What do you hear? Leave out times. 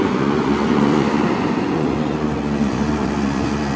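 Caterpillar 320D hydraulic excavator working at close range: its six-cylinder diesel engine runs steadily under load.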